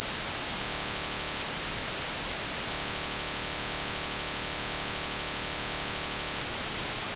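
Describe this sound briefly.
A steady 7313 Hz sine-wave test tone: one pure, high-pitched whistle held at constant pitch and level.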